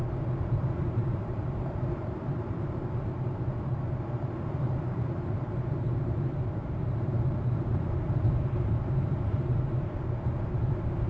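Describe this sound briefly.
Steady low rumble of outdoor background noise on a nest-cam microphone, swelling and easing a little, with no eagle calls.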